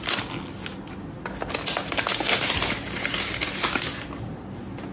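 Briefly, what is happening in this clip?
Handling sounds of unboxing a laptop: scattered light clicks and rustling of the thin paper wrap sheet.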